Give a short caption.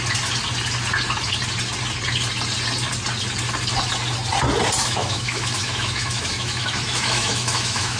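Coho salmon pieces sizzling as they fry in hot oil in a pan, a steady crackling hiss over a low steady hum. A few sharp knocks break in.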